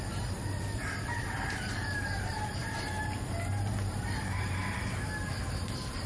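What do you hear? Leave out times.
Roosters crowing several times, over a steady low hum.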